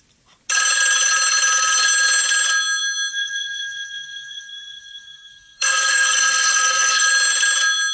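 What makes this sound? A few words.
telephone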